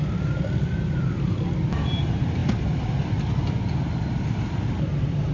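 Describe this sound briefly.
A steady low rumble, with a few sharp clinks of a long steel ladle against a large aluminium cooking pot as curry and meat are stirred and lifted out.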